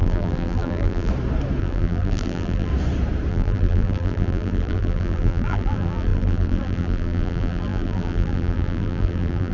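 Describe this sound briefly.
City street traffic.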